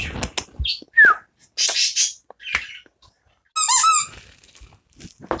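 Pig-shaped rubber squeaky toy being squeezed: a short squeak about a second in, then a loud, wavering squeak about three and a half seconds in, with light rustling between. Near the end there is a soft knock as the toy is tossed onto the floor.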